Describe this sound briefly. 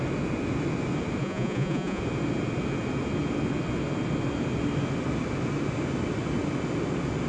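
Blown-film extrusion line running HDPE film.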